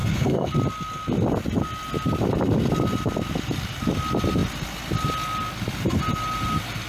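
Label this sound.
backup alarm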